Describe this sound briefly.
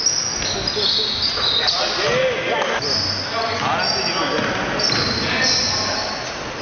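Live sound of an indoor basketball game: sneakers squeaking on the gym floor, the ball bouncing and players calling out, all echoing in a large hall.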